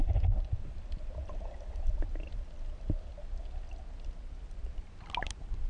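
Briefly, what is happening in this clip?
Underwater sound from an action camera in its housing while snorkeling: muffled water gurgling with low thumps of water moving against the housing, over a faint steady hum.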